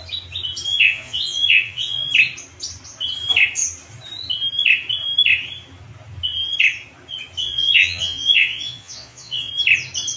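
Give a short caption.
Prenjak (prinia) calling.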